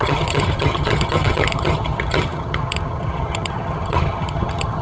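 Paintball markers firing: a rapid string of about a dozen sharp pops over the first two and a half seconds, then a single shot about four seconds in.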